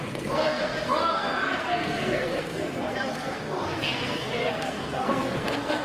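Indistinct voices of people talking and calling out in a large, echoing gym hall, with a single dull thump at the very start.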